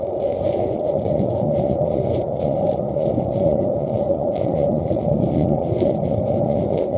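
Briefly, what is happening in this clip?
Steady rolling noise of wheels running on an asphalt path, heard through a waterproof action-camera housing: an even hum with a constant stream of small ticks and rattles.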